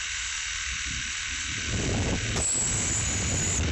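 Gas welding torch flame hissing steadily as it heats the butt joint of two rebars for pressure (fusion) welding. About halfway through, a louder low rumble joins it, with a brief high whistle on top for about a second.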